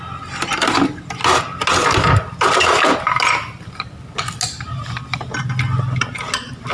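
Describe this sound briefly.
Scattered metallic clicks, taps and clatter as a TV's main circuit board and its desoldered horizontal output transistor are handled and worked loose from the heatsink.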